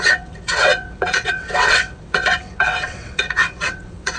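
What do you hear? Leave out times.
A kitchen utensil scraping and knocking against the inside of a saucepan to empty a thick noodle mixture out of it, the pan ringing briefly at some strokes.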